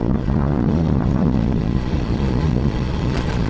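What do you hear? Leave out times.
Steady wind rush on a GoPro's microphone while riding a road bicycle, a constant low rumble with no break.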